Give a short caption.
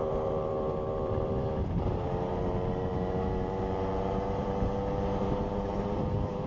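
Derbi Xtreme supermoto's two-stroke engine through a Voca Racing Rookie expansion-chamber exhaust, under way. The revs climb and drop back at several gear changes.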